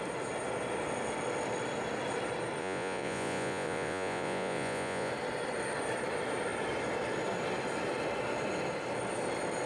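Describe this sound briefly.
7mm O gauge model diesel locomotives with DCC sound running past on the layout: a steady recorded diesel engine sound from their onboard speakers, mixed with the wheels running on the track.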